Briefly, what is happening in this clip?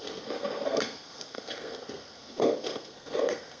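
Canvas high-top sneaker being handled and pulled apart by hand: irregular sharp snaps and cracks.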